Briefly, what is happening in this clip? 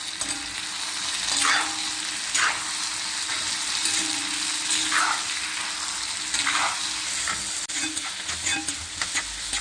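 Brinjal, shallots and green chilli sizzling in sesame oil in an iron kadai while a steel ladle stirs them, with about five sharper scrapes of the ladle against the pan over the steady hiss of frying.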